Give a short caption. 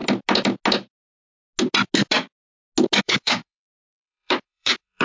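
Small magnetic balls clicking sharply as they snap together, in quick clusters of clicks.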